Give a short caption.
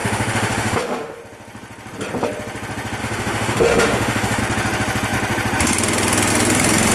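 A portable bandsaw mill's small gasoline engine running.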